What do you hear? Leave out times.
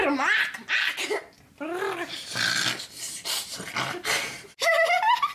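Wordless vocal noises from a young girl: high squeals that slide down and back up in pitch, over and over.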